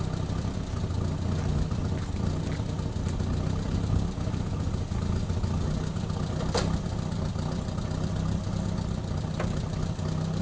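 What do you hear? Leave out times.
Datsun A12 four-cylinder engine, swapped into a Suzuki SJ410, idling steadily.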